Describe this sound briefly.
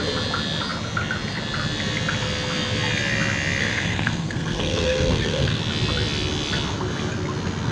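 A small DC motor running a homemade water pump, a steady whir, with water splashing.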